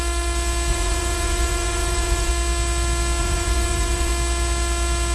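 Steady electrical hum with a constant mid-pitched tone above it, unchanging in level, as from a conference sound or recording system.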